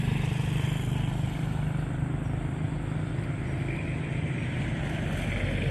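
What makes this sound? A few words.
motor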